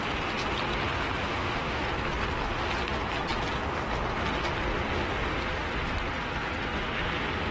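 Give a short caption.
Steady rainfall: an even wash of rain noise flecked with many small drop ticks, unchanging throughout.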